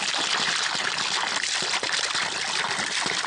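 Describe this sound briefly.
A thin stream of water pouring and splashing steadily into a shallow pool, a continuous gushing hiss dotted with small splashy clicks.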